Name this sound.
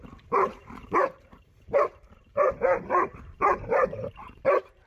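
dog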